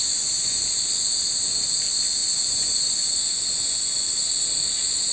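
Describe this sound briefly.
A steady, high-pitched chorus of insects shrilling without a break.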